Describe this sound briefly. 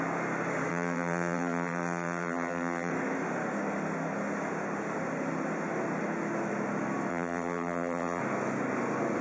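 Siemens Desiro diesel railcar's engine running with a steady, even hum.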